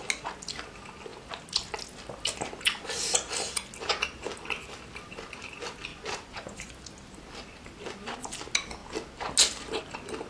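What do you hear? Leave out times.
Close-miked eating: a person slurping and chewing noodles and meatballs in spicy broth, with wet mouth smacks and a metal fork clicking against ceramic bowls. Many short clicks and smacks throughout.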